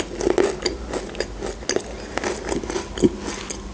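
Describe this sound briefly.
Close-miked chewing of a Raffaello coconut-almond sweet, with many small wet clicks and crunches.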